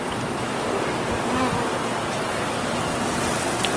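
Honey bees buzzing, faint and steady.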